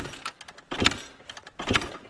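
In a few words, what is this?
dirt bike kick-start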